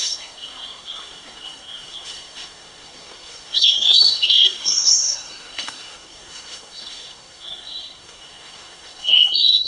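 Birds chirping: two bursts of quick, high chirps, about three and a half seconds in and again near the end, over a faint steady outdoor background.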